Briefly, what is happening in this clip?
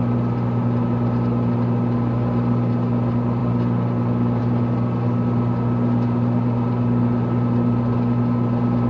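Microwave oven running: a steady low hum with a fainter, higher steady tone above it.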